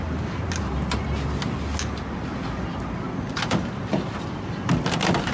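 Metal steaming trays of a rice-noodle-roll steamer being handled, giving scattered sharp clinks and then a louder run of clattering metal knocks near the end. A low rumble of traffic underlies the first two seconds.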